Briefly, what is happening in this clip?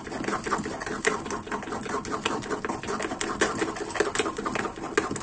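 Chocolate cake batter being beaten by hand in a bowl: a utensil tapping rapidly and evenly against the bowl with wet squelching of the batter.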